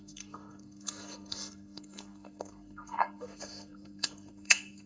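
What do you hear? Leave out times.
Close-up chewing and biting of roast chicken and rice, with many short wet smacks and clicks. A steady low hum runs underneath.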